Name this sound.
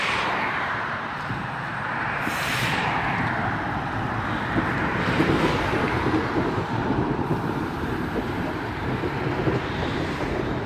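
tram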